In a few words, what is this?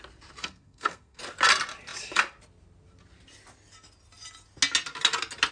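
metal parts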